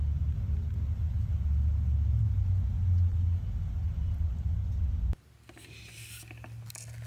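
A deep, low rumble from a rainstorm outside, swelling and easing. It cuts off suddenly about five seconds in, leaving a much quieter patter of rain with light ticks.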